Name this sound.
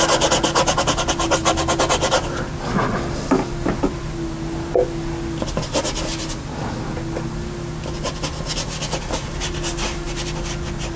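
paintbrush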